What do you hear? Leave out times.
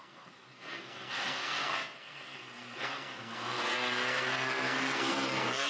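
Peugeot 306 XSi rally car's four-cylinder engine revving hard, its pitch climbing and falling again and again as it shifts gears and lifts off for hairpins.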